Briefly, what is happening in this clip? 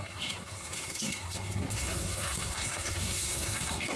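Sonalika DI 47 tractor's diesel engine running as it hydraulically tips its fully loaded trolley.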